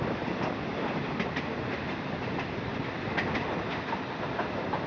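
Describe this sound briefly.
Passenger express train running on the rails, heard from inside a coach: a steady rumble with the wheels clacking now and then over rail joints.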